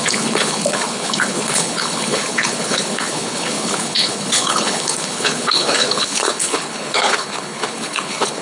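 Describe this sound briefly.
Close-miked eating sounds: a person chewing mouthfuls of cockle bibimbap.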